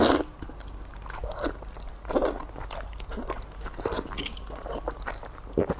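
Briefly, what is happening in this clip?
Slurping and chewing of soft oat-flour noodle rolls (youmian kaolaolao) from a chili-oil broth, as wet sucking, smacking and mouth noises.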